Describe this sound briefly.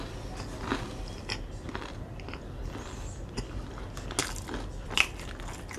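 A person biting into and chewing pizza close to the microphone: crisp crunchy bites and many small wet mouth clicks.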